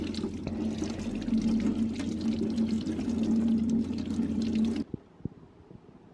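Tap water running into a sink, with a freshly cast brass ring held in the stream to rinse off the white investment plaster. The water cuts off suddenly about five seconds in.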